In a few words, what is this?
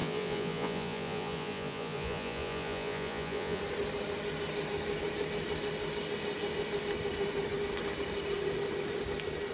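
electric motor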